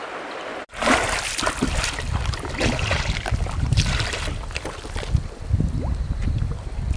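River water trickling steadily, cut off about a second in by water splashing and lapping around a raft as a bamboo pole is pushed into the river, with wind rumbling on the microphone.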